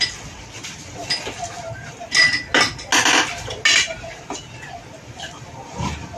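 Spoons and dishes clinking at a dinner table: a quiet stretch, then a cluster of four or five sharp clinks a little past halfway, a couple of them ringing briefly.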